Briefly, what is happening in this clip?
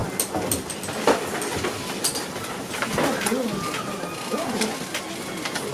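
Classroom handling noise: notebooks and papers being moved, with scattered sharp knocks and clicks from desks.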